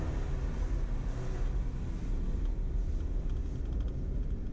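2019 Jeep Wrangler Rubicon driving along a dirt track, heard from inside the cabin: a steady low engine and road rumble with tyre noise over the loose surface.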